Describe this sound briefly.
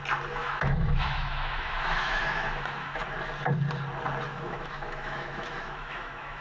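Ice hockey rink sounds.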